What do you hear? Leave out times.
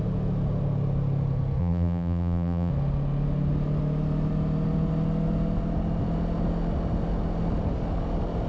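Motorcycle engine running under way in city traffic.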